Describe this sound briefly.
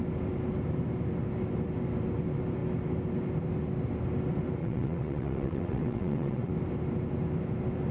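Cabin noise of an Airbus airliner in cruise, heard inside the cabin beside the wing engine: a loud, steady rush of air and engine drone with one steady humming tone.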